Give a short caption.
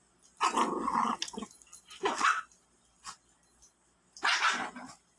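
Shih Tzu and Jack Russell terrier puppy play-fighting, with growling barks in three loud rough bursts.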